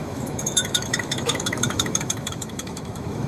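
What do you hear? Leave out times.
Quick, light metallic clinking of a spoon stirring tea in a small cup.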